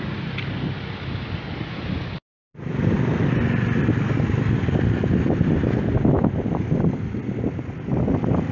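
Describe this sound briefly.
Wind buffeting the microphone of a camera on a moving bicycle, over the steady noise of street traffic.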